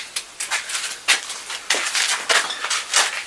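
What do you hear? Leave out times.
Fillet knife scraping and slicing through a fish on a wooden cutting board: a run of irregular short scrapes and clicks.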